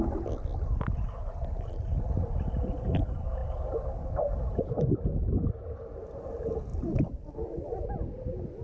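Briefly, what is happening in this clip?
Pool water heard through a submerged action camera: a muffled low rumble and gurgling with the highs cut off, broken by short faint knocks and clicks.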